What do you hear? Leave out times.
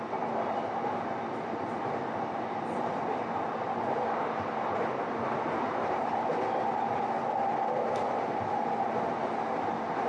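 Interior running noise of a JR East E233-7000 series electric train, heard aboard motor car MoHa E233-7406: a steady hum of motors and wheels on rail. Occasional sharp clicks and knocks come from the wheels crossing rail joints.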